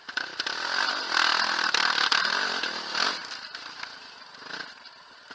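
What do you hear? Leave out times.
Quad bike engine running and revving as it rides over a rough forest track, with clatter from the bumpy ride.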